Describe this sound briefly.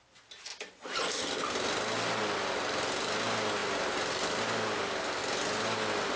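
Honda GCV160 lawn mower engine, cold-started on a newly replaced thermowax auto choke.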